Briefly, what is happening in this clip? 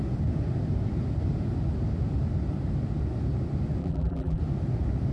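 Wind buffeting the phone's microphone: a steady, uneven low rumble with no other distinct sound above it.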